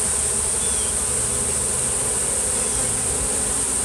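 Steady buzzing of a honeybee swarm moving into a hive.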